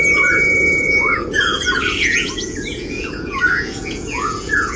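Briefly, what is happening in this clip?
A caged pleci (white-eye) singing without pause in the rapid, fine twittering 'kriwik' style.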